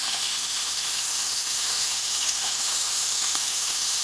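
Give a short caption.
Venison shanks sizzling as they brown in hot bacon fat in a cast iron Dutch oven over medium heat: a steady frying hiss.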